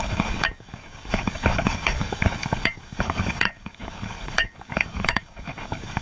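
Mountain bike rattling over a wooden boardwalk: irregular sharp knocks and clinks as it crosses the planks, the loudest about half a second in and around five seconds in.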